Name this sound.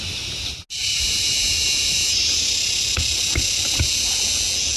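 insects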